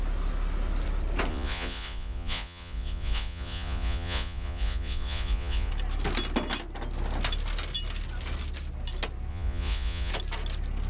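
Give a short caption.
A tow truck's engine idling steadily underneath.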